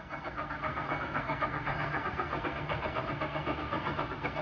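Milwaukee Road 261, a 4-8-4 Northern-type steam locomotive, running toward the listener with its exhaust chuffing in a quick, even rhythm.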